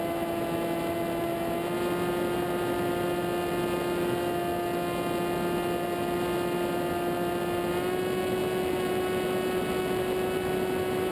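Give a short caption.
Model aircraft's motor and propeller running with a steady whine over wind rush.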